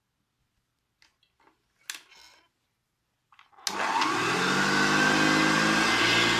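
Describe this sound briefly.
Short clicks and knocks as the cord is unhooked from the handle of a 1958 Hoover Junior 1334 upright vacuum cleaner.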